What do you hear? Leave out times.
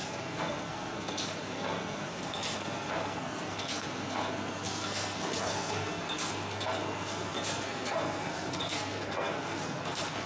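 Paper plate making machine running.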